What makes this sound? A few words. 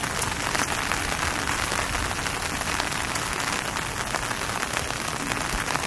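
rain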